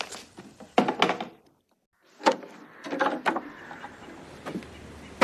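A string of knocks and thuds, with a moment of dead silence about one and a half seconds in.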